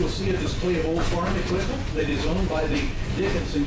Grant Township, Dickinson County, near 2200 Avenue, Abilene, KS, USA - Abilene & Smoky Valley Railroad (Return Trip)
Heading west, returning to the depot in Abilene, after a trip to Enterprise. Riding on an excursion train: inside a 1902 wooden KATY (Missouri-Kansas-Texas Railroad) passenger car, pulled by a 1945 ALCO S-1 diesel engine (former Hutchinson & Northern RR). Host Steve Smethers provides local history. Right mic placed near open window. Stereo mics (Audiotalaia-Primo ECM 172), recorded via Olympus LS-10.